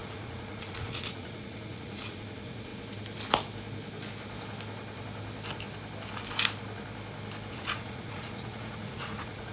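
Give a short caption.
Fingers unravelling cornrow braids close to the microphone: dry hair strands crackling and rustling, with scattered short snaps, over a steady low hum.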